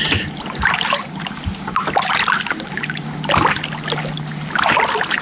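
Kayak paddle blades dipping and pulling through lake water in a steady stroke rhythm: about six swishing splashes, one every second or so.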